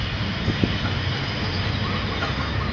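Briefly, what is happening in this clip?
Steady low outdoor rumble with a few short, sharp clicks.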